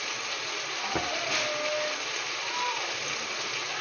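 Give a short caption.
Red tomato-and-ketchup sauce sizzling and bubbling in a steel wok, a steady hiss.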